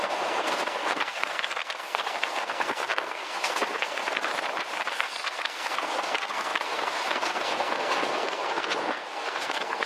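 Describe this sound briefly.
Moving passenger train heard from an open carriage window: a steady rushing noise with wheels clattering over the rails in frequent small knocks.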